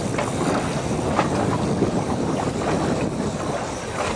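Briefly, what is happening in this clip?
Steady wash of wind and water noise on a fishing boat at sea, with a few faint knocks.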